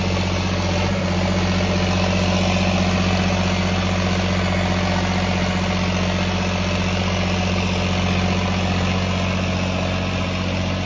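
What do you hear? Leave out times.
Diesel engine of a John Deere 5105 tractor, a 40 HP three-cylinder fitted with an add-on turbocharger, running at a steady speed while pulling a harrow.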